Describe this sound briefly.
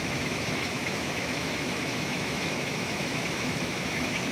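Heavy thunderstorm rain pouring down steadily, a dense, even hiss with no breaks.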